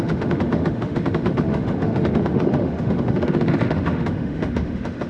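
A headsail's cloth fluttering fast in strong wind, a dense rapid rattle, over the low rumble of wind on the microphone.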